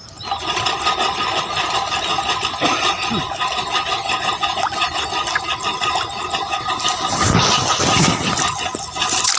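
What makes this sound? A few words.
engine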